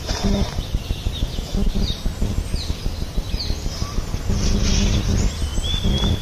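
Wild birds chirping and whistling in short scattered calls, with one longer whistled note near the end, over a steady low rumble.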